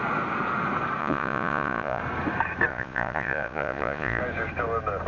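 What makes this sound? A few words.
voices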